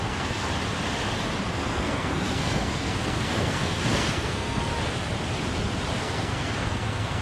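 Ocean surf breaking and washing over a rocky reef shoreline, a steady loud wash of water, with a wave crashing over the rocks about three and a half seconds in.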